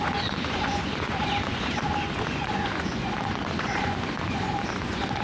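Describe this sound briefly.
Light drizzle dripping on leaves and branches, a steady scatter of small drip ticks.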